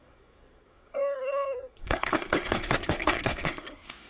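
A short wavering hum like a thinking 'hmm', then a quick run of sharp scratchy strokes, about eight a second for two seconds: a marker writing on an answer board.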